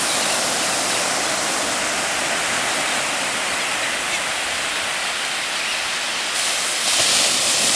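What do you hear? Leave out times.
Ocean surf breaking and washing up a sandy beach.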